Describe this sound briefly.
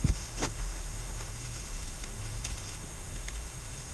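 Small metal transmission valve body parts clicking and clinking lightly as they are handled on a workbench.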